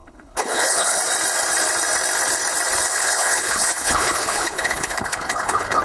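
Electric starter cranking a Kipor 186F single-cylinder diesel, cutting in suddenly about half a second in and turning the engine over steadily. The fuel system is still air-locked, so the engine doesn't take.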